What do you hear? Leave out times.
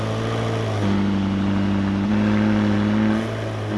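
A car engine running at a steady idle as it warms up.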